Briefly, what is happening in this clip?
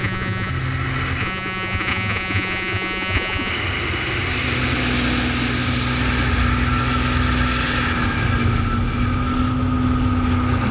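An Extra 300L aerobatic plane's engine and propeller running steadily at power, heard through a camera mounted on the airframe along with the rush of air.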